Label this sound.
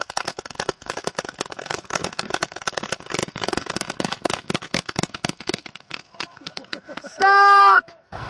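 paintball gun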